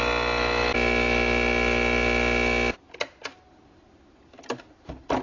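Capsule espresso machine's pump buzzing steadily as it brews into a ceramic mug, stepping up slightly about half a second in and cutting off about two and a half seconds in when the shot ends. A few light knocks and clicks follow.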